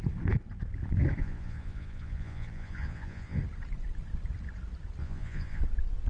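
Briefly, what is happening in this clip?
Lake water sloshing and splashing around a camera held at and under the surface, with a steady low rumble and many irregular sharp splashes and knocks.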